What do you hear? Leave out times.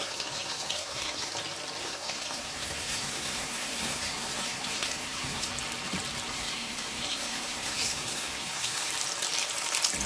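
Slices of boiled breadfruit deep-frying in hot oil in a stainless steel pot: steady sizzling, with fine crackling from the bubbling oil.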